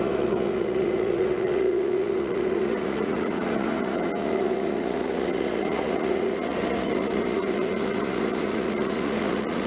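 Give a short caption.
Skid-steer loader's engine running at a steady throttle while it works a hydraulic tree spade, a constant loud drone that does not change.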